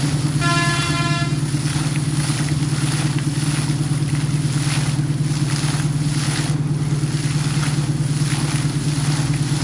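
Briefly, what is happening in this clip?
Borewell air compressor running with a steady low drone while water and air blast out of a PVC casing pipe and splash down in a constant hiss.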